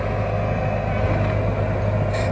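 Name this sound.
excavator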